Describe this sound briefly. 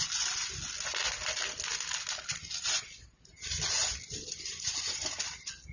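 Thin plastic bag crinkling and rustling as hands handle it, in several bouts with short pauses between.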